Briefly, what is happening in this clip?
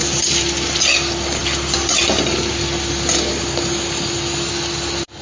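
Pani puri shells sizzling steadily as they deep-fry in hot oil in a metal wok.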